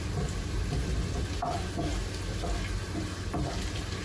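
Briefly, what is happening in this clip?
Finely diced onion sizzling as it fries in a little olive oil in a nonstick frying pan. A wooden spoon stirring it knocks and scrapes against the pan at irregular intervals.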